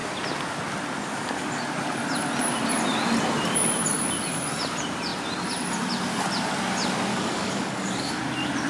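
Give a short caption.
Outdoor ambience: many short bird chirps and quick whistles scattered throughout, over a steady low background rumble.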